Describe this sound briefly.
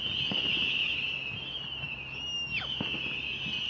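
Fireworks whistling.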